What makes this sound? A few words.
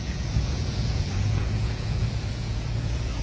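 outdoor ambience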